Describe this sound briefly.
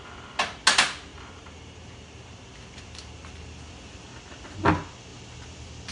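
A handful of short, sharp knocks and clanks from a door and its hinge hardware as the door is taken off its hinges.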